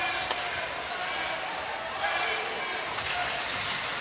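Ice hockey arena sound from the stands: people talking and a crowd murmur, with a few sharp clacks of sticks and puck on the ice, one about half a second in.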